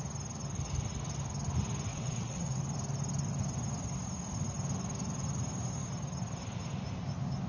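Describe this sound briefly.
Insects chirring: a steady high-pitched trill together with a rapidly pulsing one.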